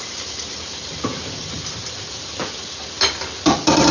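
Kitchen clatter of boiled potatoes and a metal pot against a glass baking dish. A few faint clinks come first, then a quick run of loud knocks and clinks near the end as the potatoes go into the dish.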